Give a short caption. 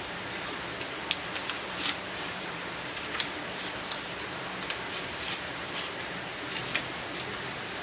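Light scattered clicks and crinkles of stiff insulating paper being pressed into the slots of an electric motor stator.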